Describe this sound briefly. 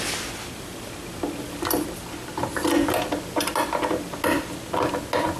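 Hand screwdriver driving a small screw through a particleboard drawer front to fasten a drawer handle from behind: a string of irregular light clicks and taps as the screwdriver is turned and regripped.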